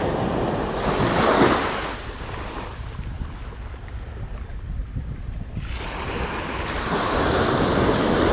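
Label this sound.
ocean waves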